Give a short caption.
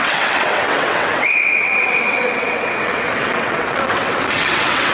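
Ice hockey game noise of skates and sticks on ice.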